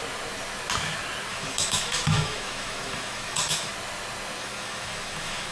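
About eight sharp clicks of a computer mouse and keyboard, scattered and some in quick pairs, over faint room hiss.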